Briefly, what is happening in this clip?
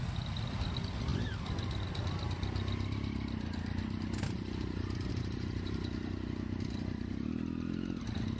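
Motorcycle engine idling steadily, with voices in the background.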